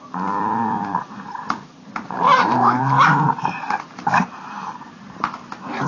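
Small puppy growling at a chew toy in several bouts, about half a second in, again around two to three seconds in, and once more near the end.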